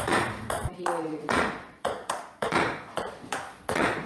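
A table tennis ball being rallied against a thin MDF rebound board on a plastic-laminate table: a quick run of sharp clicks, two or three a second, as the ball strikes the bat, the table and the board in turn.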